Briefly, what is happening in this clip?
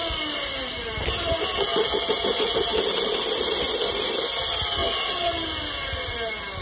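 Large German-made DC motor switched on to run in reverse.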